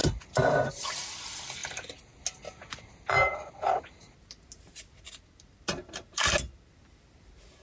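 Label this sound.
pouring rice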